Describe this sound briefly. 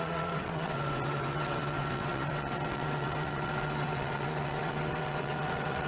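Open-wheel race car engine heard on board at racing speed, its pitch climbing steadily as it pulls through the gears.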